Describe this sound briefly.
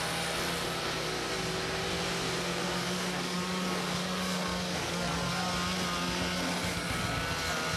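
Vintage snowmobile engine running as the sled rides across snow, its pitch rising and falling a few times as the throttle changes.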